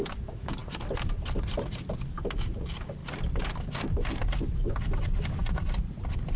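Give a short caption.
A large knife chopping and shaving a thin wooden pole held upright, giving a run of quick, sharp knocks and scrapes at an uneven pace.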